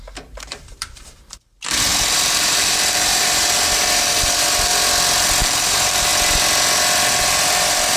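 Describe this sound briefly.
A 3/8-inch power impact wrench hammering steadily as it drives a ball joint press to force out a twin I-beam pivot arm bushing; the small impact is struggling under the load.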